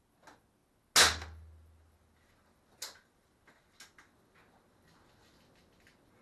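A .177 G-Force TAC break-action air rifle fires once: a sharp crack with a low ringing that dies away over about a second. A sharper click and a few lighter ticks follow.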